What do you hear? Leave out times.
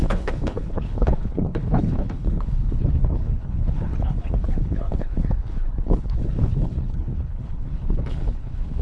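Wind buffeting the microphone as a steady low rumble, with scattered knocks and clicks of handling and movement over it.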